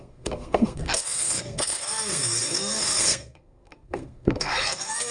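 A cordless mini angle grinder with a Bosch wood-cutting disc runs in short bursts as it cuts into a wooden beam, its motor whine rising and sagging under load. Just before halfway it stops for about a second, then spins up and down again, the stop-start under load typical of the grinder's overload protection cutting in.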